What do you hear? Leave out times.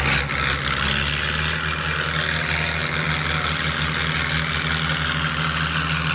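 Farmtrac tractor diesel engines running hard in a tractor tug-of-war pull.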